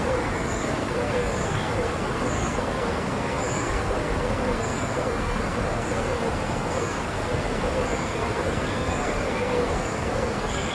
Rue Brûlée, Goussainville, France - Eglise de Goussainville, cloches-Covid19-YC
Au vieux village de Goussainville, pendant le Covid19 le trafic aerien presque a l arret, ambiance pres du cimetiere et cloches de l 'eglise. Une rare ambiance de Goussainville sans avion ..